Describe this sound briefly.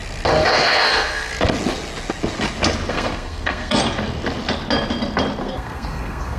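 BMX bike crash.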